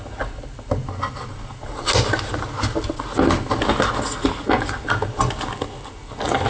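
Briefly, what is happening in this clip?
Flexible plastic tumble dryer vent hose crinkling and rustling as it is handled and pushed onto the inlet of a plastic condenser box.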